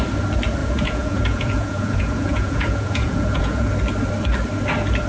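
Light, irregular clicks and ticks from small objects being handled at a shop counter, over a faint steady hum.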